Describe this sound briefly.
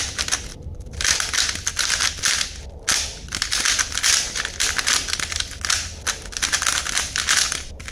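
3×3 speedcube being turned fast by hand through a full solve: dense runs of plastic clicking and rattling as the layers turn, in bursts broken by short pauses.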